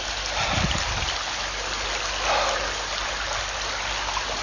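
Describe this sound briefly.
Shallow stream running over stones, a steady babble of water.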